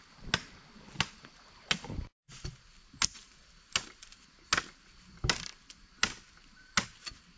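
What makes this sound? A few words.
machete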